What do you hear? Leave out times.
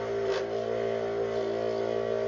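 Electric scroll saw running with a steady hum, its blade cutting through 5 mm plywood.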